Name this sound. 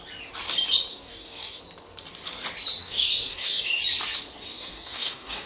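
palm leaf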